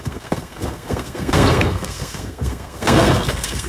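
Two heavy crashing blows against a wooden door or wall, about a second and a half apart, each with a splintering tail, after a few lighter knocks: the storehouse door being forced open.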